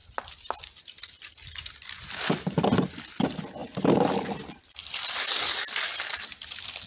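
Old bricks being gathered from dry leaves: sharp knocks, about three a second, as a brick is tapped in the hand, ending about half a second in; then crunching and heavier knocks of brick on brick around three and a half seconds in as one is set into a plastic tub of bricks; then dry oak leaves rustling and crackling as a hand pulls a half-buried brick out of the leaf litter.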